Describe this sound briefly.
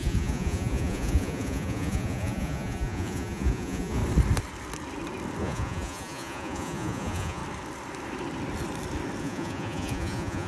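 Meatball patties sizzling on a natural stone slab heated by a wood fire, with the fire crackling beside it: a steady hiss dotted with small pops.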